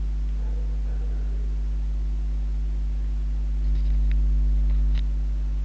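Steady low electrical hum, with a brief low rumble and a couple of faint clicks about three and a half to four and a half seconds in.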